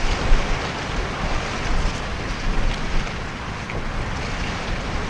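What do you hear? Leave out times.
Steady hiss of rain.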